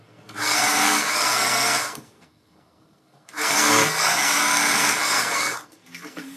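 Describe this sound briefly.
Singer electric sewing machine stitching a seam in three bursts, stopping in between.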